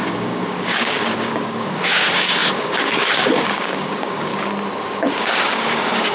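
Stylus on an interactive touchscreen whiteboard: a few short scratchy strokes and light taps, spaced a second or so apart, over a faint steady hum.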